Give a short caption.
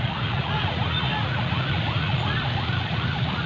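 A siren yelping.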